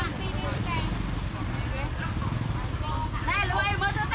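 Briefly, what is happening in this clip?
Busy street-market ambience: people's voices talking close by, on and off, over a steady low rumble of motorbike and road traffic.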